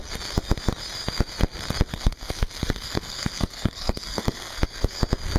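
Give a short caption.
Large multi-shot firework cake firing.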